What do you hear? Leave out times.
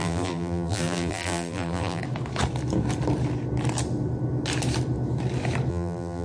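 Steady low electrical hum of the room.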